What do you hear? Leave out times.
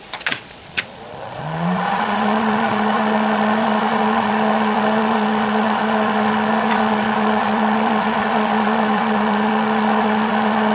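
Welder being powered up: a few clicks.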